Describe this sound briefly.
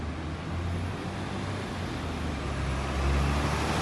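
Street traffic.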